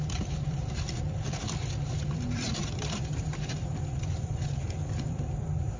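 Steady low electrical hum and high hiss, with scattered faint clicks and rustles clustered about one and a half to two and a half seconds in and once more near the end. The clicks and rustles come from newborn red panda cubs stirring on bamboo-leaf bedding.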